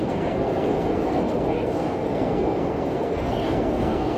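Vintage R1-9 subway cars running along the track: a loud, steady rumble of wheels and running gear.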